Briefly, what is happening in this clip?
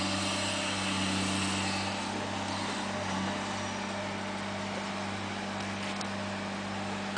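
Demolition excavator's diesel engine running steadily while it works a demolition grab.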